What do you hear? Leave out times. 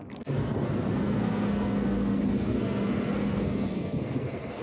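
Mercury Optimax outboard running a boat at speed, heard under heavy wind buffeting on the microphone and rushing water.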